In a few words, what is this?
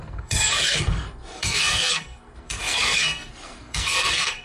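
metal file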